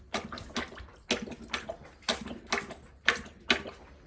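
Dog lapping water from a ceramic bowl, a wet slap with each lap, about two laps a second.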